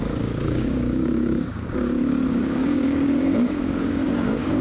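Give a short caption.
Motocross dirt bike engine under hard throttle at speed, its revs climbing and dropping again and again, with wind rushing over the microphone.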